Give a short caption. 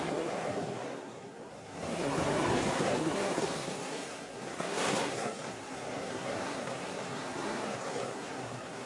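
Sea surf breaking on rocks: a continuous rush of water that swells with each wave.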